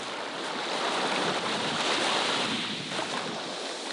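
Small waves washing up onto a sandy beach, the wash swelling a little about halfway through, with wind buffeting the microphone.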